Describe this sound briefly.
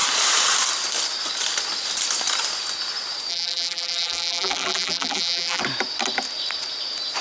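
Night insect chorus, a steady high-pitched pulsing trill, with scattered small clicks.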